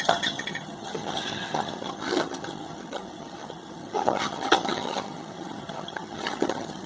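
Plastic measuring spoon scooping and scraping baking soda inside a cardboard box: a handful of light, scattered clicks and scrapes.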